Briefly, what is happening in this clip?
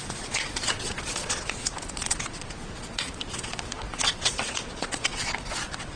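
A sheet of paper folded and creased by hand into an origami paper cube: faint, irregular crinkles and sharp crackles of the paper, with a few louder snaps.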